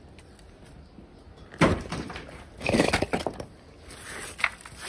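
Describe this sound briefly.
Irregular crunching, scraping and knocking of broken concrete rubble and grit being handled and stepped on, next to a freshly cast lead ballast keel.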